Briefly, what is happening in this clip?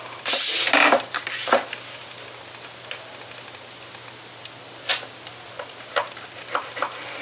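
Cardstock being handled on a plastic scoring board for scoring a crease.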